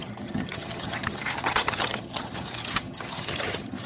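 Plastic packet of Mamee Monster dried noodle snack being squeezed and crushed by hand, crinkling irregularly as the noodles inside are broken up.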